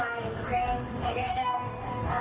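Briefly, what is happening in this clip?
A girl's voice speaking into a microphone, her words unclear, over a steady low background rumble.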